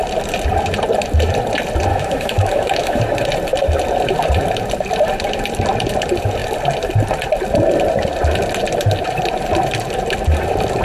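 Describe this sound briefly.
Muffled underwater water noise picked up by a camera below the surface, with irregular low knocks.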